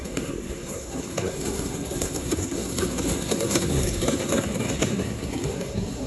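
Steady rumble and rattle of a moving vehicle, swelling a little about halfway through and easing off near the end.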